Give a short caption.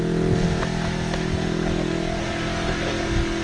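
Motorcycle engine running at low, fairly steady revs as the bike is ridden slowly.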